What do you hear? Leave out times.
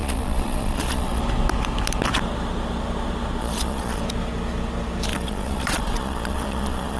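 Mercedes-Benz Citaro C2 city bus engine idling steadily while the bus stands at a stop, heard from behind.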